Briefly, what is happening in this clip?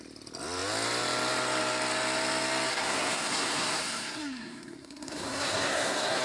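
Small petrol engine of a handheld tea harvesting shear with leaf tray, cutting across tea bushes.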